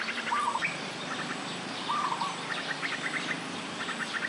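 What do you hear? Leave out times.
Birds calling in the open.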